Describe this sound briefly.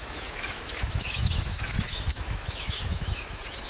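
Red-necked tanager (saíra-militar) singing: a rapid, unbroken stream of very high, thin twittering notes.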